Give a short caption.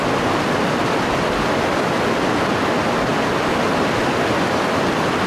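Fast mountain stream rushing over rocks: a loud, steady, unbroken rush of white water.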